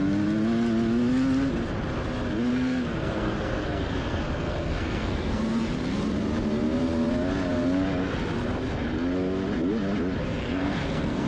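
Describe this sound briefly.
Off-road dirt bike engine heard from onboard, its revs climbing and dropping repeatedly as the rider works the throttle and shifts while racing over dirt.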